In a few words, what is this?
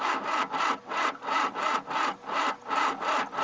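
car engine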